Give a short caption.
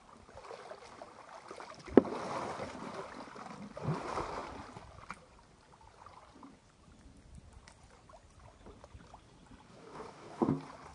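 Water sloshing and splashing in swells as two elephants wade and shove each other in a waterhole.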